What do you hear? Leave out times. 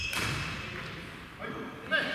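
Badminton doubles rallies in a large gym hall: sharp racket strokes on the shuttlecock at irregular intervals and sneakers squeaking on the wooden floor, all echoing in the hall.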